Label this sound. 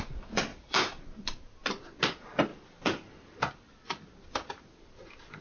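plastic tape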